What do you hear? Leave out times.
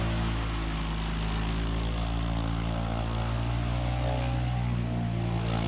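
Jabiru 2200 four-cylinder air-cooled aero engine and propeller of a light homebuilt aircraft running at taxi power. The engine note rises and falls as the throttle is worked.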